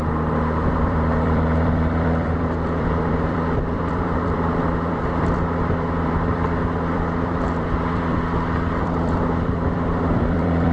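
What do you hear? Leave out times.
Abarth 595's 1.4-litre turbocharged four-cylinder exhaust droning steadily at motorway cruise, with wind noise on the microphone.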